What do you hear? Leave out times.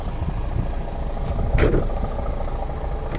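DAF XF480's PACCAR MX-13 six-cylinder diesel idling steadily.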